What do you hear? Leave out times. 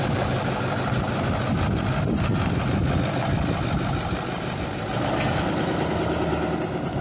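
A 2008 Ford F250's 6.4L turbo diesel V8 running, uneven in level with irregular loud surges for the first two-thirds.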